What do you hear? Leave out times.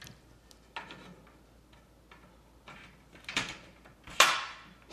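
Aluminium curtain-track sections being handled and fitted together: scattered light clicks and knocks.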